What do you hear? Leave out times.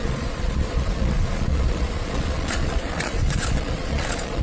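Bangles clicking against one another and against a clear plastic storage box as a hand picks them up and moves them: a handful of sharp, irregular clicks over low handling rumble.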